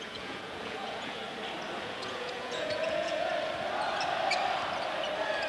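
Basketball arena during live play: the ball bouncing on the hardwood court over a steady crowd noise, which grows a little louder about two and a half seconds in.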